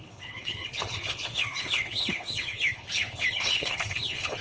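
Birds chirping: a busy run of short, high chirps that thickens about a second in and keeps going.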